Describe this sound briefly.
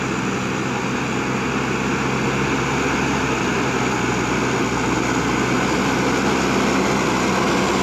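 JCB backhoe loader's diesel engine running under load as the front bucket pushes soil.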